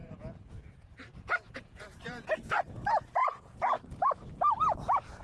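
A dog whining in short, high cries that rise and fall, about two a second, starting about one and a half seconds in: an excited dog held back from livestock it wants to go after.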